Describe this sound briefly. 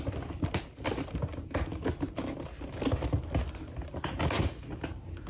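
Irregular small clicks, taps and light crinkles of hands handling a toy doll's packaging during an unboxing, with a few louder knocks.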